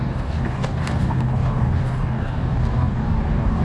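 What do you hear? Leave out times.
Shallow creek water running and gurgling around a wading angler, over a steady low rumble.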